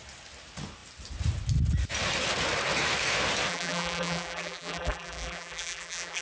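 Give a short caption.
Clear plastic sheeting rustling and crinkling in irregular bursts as it is pulled over and tucked around a pile of firewood.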